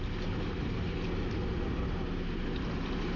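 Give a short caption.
Boat engine running steadily: an even, loud low rumble with a constant hum.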